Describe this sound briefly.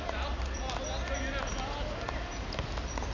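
Football players shouting and calling to each other on the pitch, with scattered sharp thuds of the ball being kicked and of running feet, over a steady low rumble.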